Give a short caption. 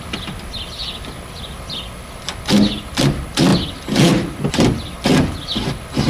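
Cordless drill backing screws out of an old floodlight fixture's mount.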